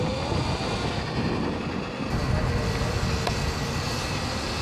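72-volt Sur-Ron electric dirt bike riding, its motor whine rising briefly at the start over a low rumble; one sharp click about three and a half seconds in.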